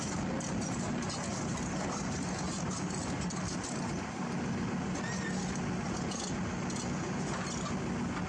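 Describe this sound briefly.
Kobelco SK200 excavator's diesel engine running steadily as the machine crawls up the tilted steel bed of a self-loader truck.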